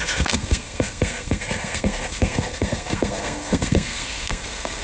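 Stylus tip tapping and clicking on a tablet's glass screen while handwriting: a string of short, irregular taps, about two or three a second, with a sharper one about four and a half seconds in.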